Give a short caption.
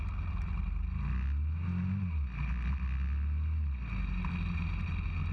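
190cc pit bike's single-cylinder four-stroke engine running, heard from the bike itself. Its note rises and falls a few times as it slows from the track into the paddock.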